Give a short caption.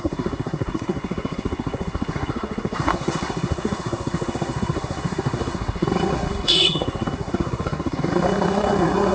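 BMW G310RR's single-cylinder engine running steadily while riding.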